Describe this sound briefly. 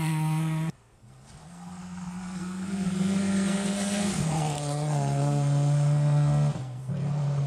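Rally cars at full throttle on a gravel special stage, with a steady, loud engine note.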